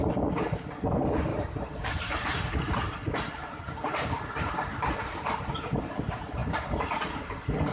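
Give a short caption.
Passenger train coaches running along the track, heard from an open doorway: a rapid, irregular clatter of knocks from the wheels on the rails over a continuous rushing rumble.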